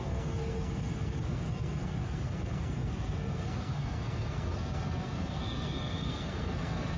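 Steady low rumble of a diesel passenger train approaching from a distance along the line.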